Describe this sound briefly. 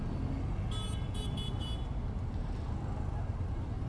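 Steady rumble of riding a scooter through traffic.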